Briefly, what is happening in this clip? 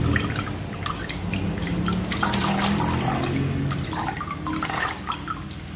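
Milk pouring in a thin stream from a plastic pouch into a stainless steel saucepan, trickling and splashing onto the milk already in the pan. Now and then there are short crackles as the plastic pouch is squeezed to empty it.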